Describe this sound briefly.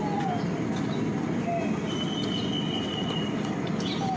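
Outdoor background noise: a steady low hum with many short, high chirps scattered throughout, and a few sharp clicks.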